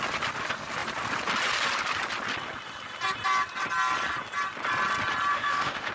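Road and wind noise from travelling at speed beside a bus, then about three seconds in a vehicle horn sounds in several short blasts and one longer one.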